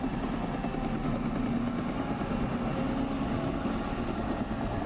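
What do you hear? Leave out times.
Caterpillar D7R crawler dozer's diesel engine running as the machine works and travels.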